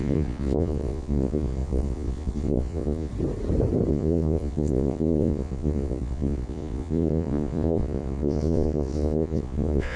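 Wind on the microphone: an uneven low rumble that swells and drops in gusts.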